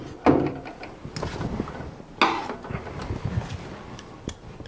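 Knocks and clicks of a bar being pushed and clipped into place on a washing machine's top frame: three sharper knocks, two close together near the start and one about two seconds in, with small handling clicks between.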